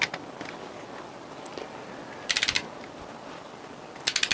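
Torque wrench's ratchet head clicking as crankcase bolts are tightened: a single click just after the start, then two quick bursts of about five clicks each, roughly two seconds apart.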